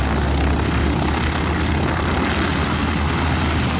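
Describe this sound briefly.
Extra EA 300/LC aerobatic monoplane's six-cylinder Lycoming engine and propeller idling steadily as it taxis slowly on the ground.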